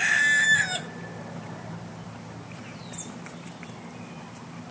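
A rooster crowing: the end of a long crow that cuts off about a second in, followed by faint steady background.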